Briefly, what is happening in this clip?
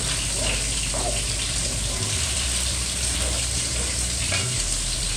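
Olive oil sizzling and crackling in a pan of frying diced bell peppers with tomato sauce just poured in and stirred with a wooden spoon: a steady hiss with scattered crackles that slowly eases as the sauce cools the pan.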